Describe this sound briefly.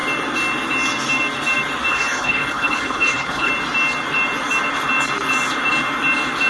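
Railroad grade-crossing warning bell ringing steadily with the gates down, over a continuous rumbling noise of rail vehicles and traffic.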